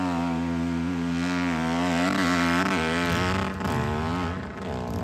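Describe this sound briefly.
Four-stroke hillclimb motorcycle engine revving hard as it climbs a steep dirt hill.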